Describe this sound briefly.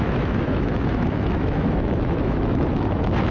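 Freefall wind rushing over the skydiver's camera microphone, loud and steady throughout.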